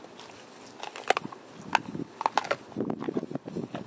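American Pit Bull Terrier chewing a raw turkey neck: a few sharp bone crunches from about a second in, then denser crunching and crackling in the second half.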